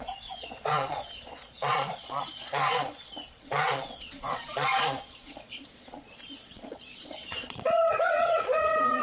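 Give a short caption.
Chickens calling.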